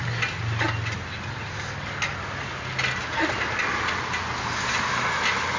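Footsteps of a person walking on pavement, heard as irregular light ticks and taps, over a steady low hum.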